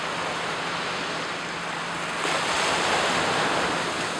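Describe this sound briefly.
Small waves breaking and washing up on a sandy beach: four slow swells of surf.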